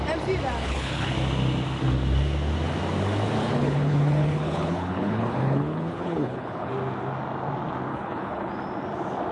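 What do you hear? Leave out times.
A string of cars, Porsche 911s among them, driving past and accelerating away one after another, engines rising in pitch as they pull through the gears.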